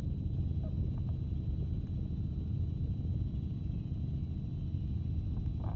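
Steady low rumble of a news helicopter's engine and rotor, heard from on board.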